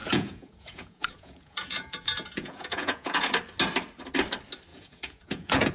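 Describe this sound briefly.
Hands working the A/C hose fittings at the accumulator.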